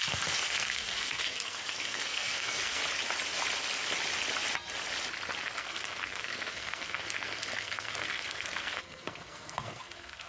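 Water-soaked sheep hooves deep-frying in a wok of hot oil: a dense, spattering sizzle that turns quieter near the end. This is the frying after the cold-water soak that blisters the skin crisp.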